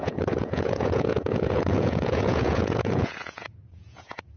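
A 1000-wala firecracker string going off: a loud, rapid, unbroken chatter of bangs that stops abruptly about three seconds in. A few single pops follow, then it fades to faint.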